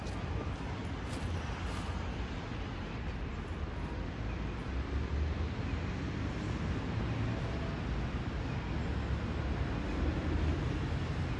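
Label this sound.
traffic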